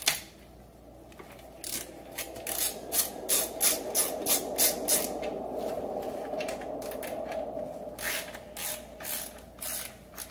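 Socket ratchet clicking in quick runs as an 18 mm socket loosens the rear hub motor's axle nut, with a rough rasp under the clicks through the middle stretch.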